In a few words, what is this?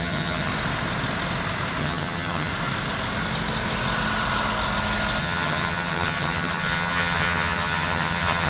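engine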